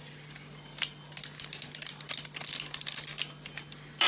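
A teaspoon of salt is tipped from a plastic measuring spoon onto raw potato chunks in a pot. From about a second in, it gives rapid, irregular light clicks and crackles that stop near the end.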